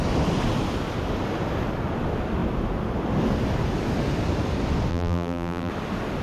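Ocean surf breaking on the edge of a rock ledge and washing across it in a steady rush, with wind buffeting the microphone.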